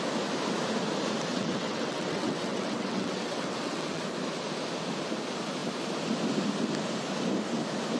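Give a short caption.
Surf breaking and washing in, a steady rush of waves, with wind blowing across the microphone.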